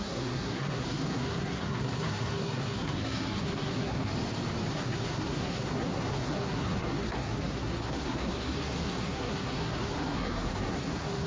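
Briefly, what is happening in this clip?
Matador ME210LC-1 hydraulic excavator's diesel engine running steadily under digging load, with the hydraulics working the arm and bucket.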